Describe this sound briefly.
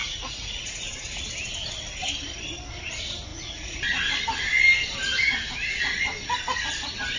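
Domestic chickens clucking.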